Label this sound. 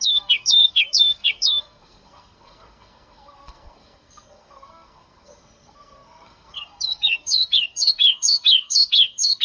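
tit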